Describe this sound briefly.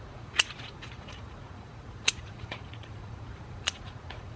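Small scissors snipping through coleus stems.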